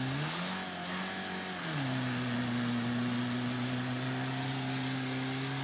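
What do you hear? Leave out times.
An off-road trial vehicle's engine revving hard.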